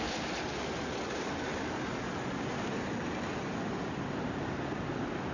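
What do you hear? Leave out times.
City street traffic.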